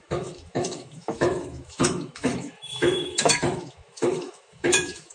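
A metal spoon scrapes and clinks against a glass bowl while mixing raw chicken pieces in a yogurt marinade. The strokes come in a steady rhythm of about two a second.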